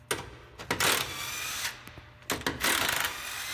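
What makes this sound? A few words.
impact wrench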